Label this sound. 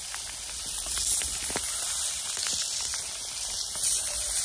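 frying pan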